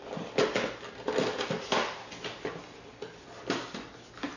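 Rigid cardboard product box being handled and opened on a wooden desk: a series of sharp knocks and scrapes as the lid is worked open and the box shifts on the desk, the loudest about half a second in and near two seconds.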